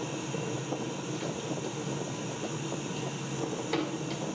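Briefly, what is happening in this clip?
Stage fire effect on a pyre set running.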